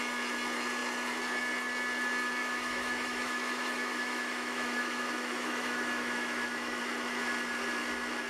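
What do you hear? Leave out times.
Countertop blender motor running steadily, emulsifying egg, vinegar, garlic and onion into mayonnaise as oil is poured in a thin stream.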